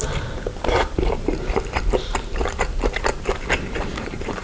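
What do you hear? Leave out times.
Close-miked eating of chicken gumbo with rice: biting into and chewing the food, with irregular sharp mouth clicks and smacks throughout.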